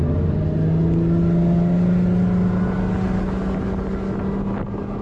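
Bass boat's outboard motor running at speed, its pitch climbing slightly at first and then holding steady, over the rush of wind and water. It grows quieter near the end.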